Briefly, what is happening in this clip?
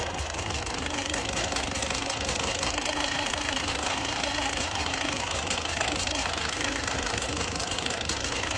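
Enduro dirt bike engines running at low, uneven revs.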